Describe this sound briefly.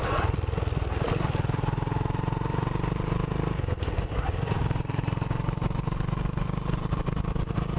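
Scooter riding along at steady speed, a continuous low rumble of wind and road noise on the camera.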